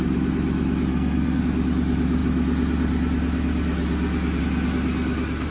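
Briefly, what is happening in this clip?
A 2003 Ford Mustang GT's 4.6-litre V8 cold-starting.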